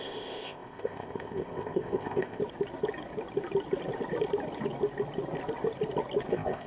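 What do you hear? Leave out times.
Scuba diver breathing through a regulator, heard underwater.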